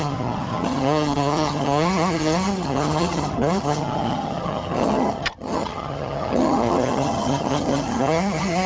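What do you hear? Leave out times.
2005 Yamaha YZ125's two-stroke single-cylinder engine revving up and down continuously as the rider works the throttle through the woods course.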